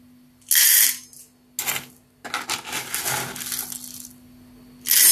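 Dry hamster food mix of seeds, pellets and flakes being poured from a plastic scoop into a metal bowl, rattling as it lands. There is a loud pour about half a second in, a softer trickle in the middle, and another loud pour near the end, where the bowl rings briefly. A faint steady hum runs underneath.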